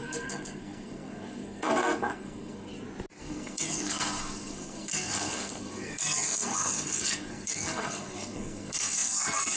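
Flat metal spatula scraping and clattering against a metal kadai while stirring wet moong dal and pointed gourd, in separate bursts every second or two, the longest near the end.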